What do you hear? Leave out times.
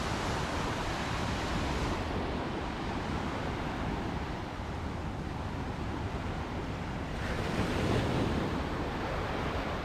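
Small surf breaking and washing up a sandy beach, the sound swelling and ebbing as each wave comes in.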